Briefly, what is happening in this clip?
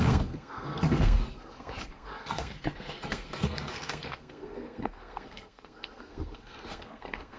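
Plastic-wrapped packs of Knauf NaturBoard insulation crinkling, rustling and bumping as they are handled and shoved along.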